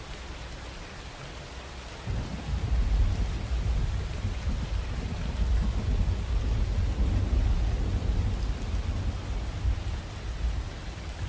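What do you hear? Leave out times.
Steady rain hiss with two rolls of thunder.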